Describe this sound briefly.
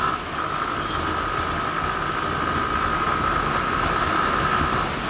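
Motorcycle engine running under acceleration, with road and wind noise on the rider's camera. The steady engine tone drops out briefly a few times, and the whole sound grows gradually louder as speed builds.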